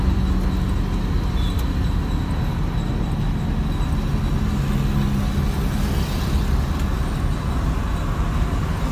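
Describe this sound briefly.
Road and engine noise heard inside a moving car's cabin in traffic: a steady low rumble.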